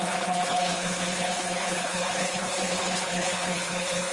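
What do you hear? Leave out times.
Quadcopter drone's propellers and motors humming steadily in flight, a buzzing drone with several fixed pitches over a rushing hiss, slowly growing fainter.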